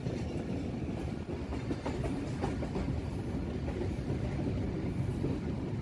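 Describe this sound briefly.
Passenger train running at speed: a steady rumble of the coaches with the clickety-clack of wheels over rail joints.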